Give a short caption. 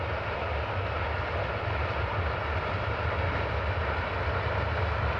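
A long freight train's open wagons rolling past on the rails, a loud, steady rumble of wheels and running gear.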